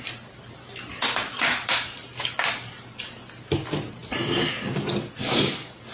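Drinking from a thin plastic water bottle: gulps, with the plastic crackling in sharp clicks as it is squeezed, then the bottle set down on the table. Breathy mouth sounds follow, and there is a short, loud vocal exhale near the end.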